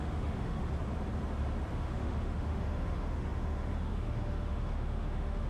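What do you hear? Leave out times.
Cessna 172's single piston engine and propeller droning steadily as heard inside the cockpit, mixed with the rush of air over the airframe, during a descending approach to the runway.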